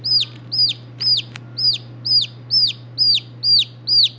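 A two-day-old chick peeping loudly and insistently, about two sharp peeps a second, each sliding down in pitch. Two short snips of scissors cutting plastic come through about one and a half seconds in.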